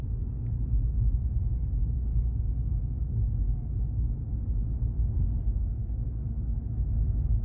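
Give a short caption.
Steady low rumble of road and engine noise inside a moving car's cabin, with a few faint ticks.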